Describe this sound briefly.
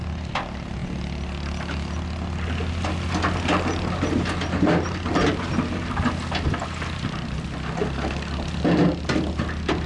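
A heavy diesel construction machine runs steadily, with frequent sharp clanks and knocks as it works gravel and rock.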